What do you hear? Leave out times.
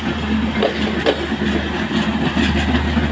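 Passenger coaches of a train rolling past close by, their wheels clattering on the rails with a steady rumble and many sharp, irregular clacks.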